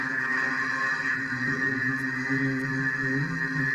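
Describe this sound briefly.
Electroacoustic sound poetry: a voice layered on itself through a tape-loop machine and a reverberation chamber into a dense, steady drone of many held pitches.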